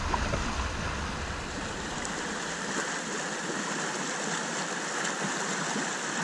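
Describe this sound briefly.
Small mountain stream running over rocks, a steady rush of water.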